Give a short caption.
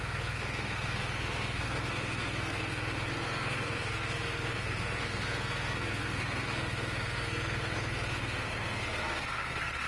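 Small 5.5 hp petrol engine running steadily, belt-driving a horizontal pellet mill that presses fish-feed mash out through its die as pellets.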